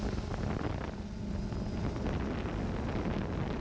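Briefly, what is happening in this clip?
Multirotor drone's electric motors and propellers humming, their pitch rising and falling as the throttle changes, with wind buffeting the microphone.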